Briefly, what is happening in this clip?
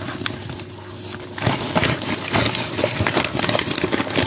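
Light crackling and small taps of a cup scooping flour and tipping it into a plastic mixing bowl.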